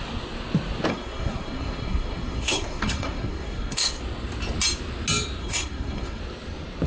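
A series of irregularly spaced sharp clinks and knocks, the loudest between about two and a half and five and a half seconds in.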